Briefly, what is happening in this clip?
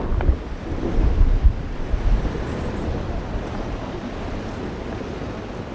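Four-wheel-drive vehicle driving over rough ground.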